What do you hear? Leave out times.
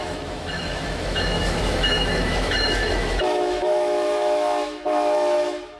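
CSX F40PH diesel locomotive running close by with a deep engine rumble.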